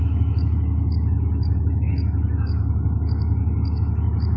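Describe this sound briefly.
Combine harvester running as it cuts the field: a steady, even engine drone.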